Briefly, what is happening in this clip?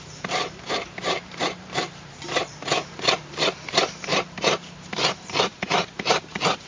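Fresh coconut being grated by hand, the half coconut's flesh rubbed against the ridged inside of a bowl.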